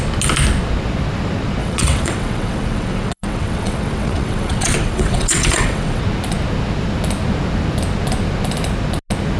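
Computer keyboard typing and key clicks in short, irregular bursts, over a steady low background hum that cuts out briefly twice.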